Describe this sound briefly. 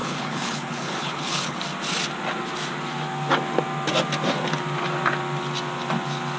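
Paint being spread by hand over the canvas skin of a teardrop trailer's roof: a steady rubbing of the applicator on the fabric, with scattered small knocks, over a constant background hum.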